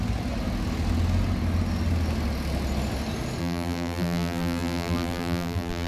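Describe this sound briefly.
City transit buses driving off and turning, their engines running under a steady low rumble.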